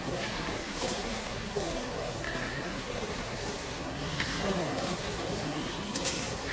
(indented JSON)
{
  "title": "Rijksmuseum De Weteringschans, Amsterdam, Nizozemsko - walking along the Masters",
  "date": "2015-02-28 13:20:00",
  "latitude": "52.36",
  "longitude": "4.89",
  "altitude": "12",
  "timezone": "Europe/Amsterdam"
}